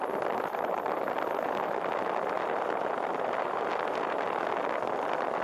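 Steady rushing noise of a car driving on a wet road in the rain, picked up by a camera on the car's roof: wind, rain and tyre spray blend into one even hiss.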